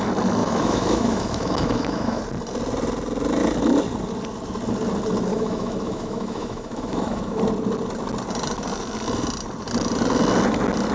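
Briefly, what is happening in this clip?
Dirt bike engine heard from onboard while riding a dirt trail.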